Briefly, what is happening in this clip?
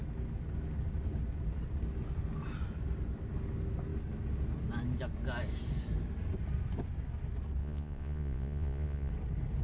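Car cabin noise while driving slowly over a rough, unpaved dirt and gravel road: a steady low rumble of tyres, suspension and engine.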